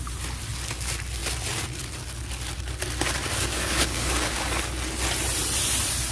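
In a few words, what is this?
rustling vegetation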